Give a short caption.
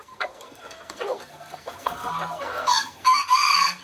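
Two young roosters crowing again and again, their calls sometimes overlapping, with clucking between crows.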